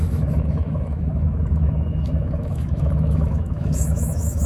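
Steady low rumble of an idling engine, with a brief hiss about four seconds in.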